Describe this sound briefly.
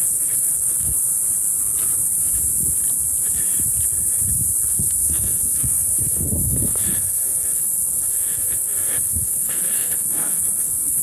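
A steady high-pitched insect drone from the coastal scrub, with soft footsteps on a sandy trail and now and then a low wind rumble on the microphone.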